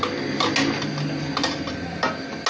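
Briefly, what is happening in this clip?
Pizza cutter pressed and rolled through pizza crust, clicking and tapping against the plate beneath in a string of sharp clicks.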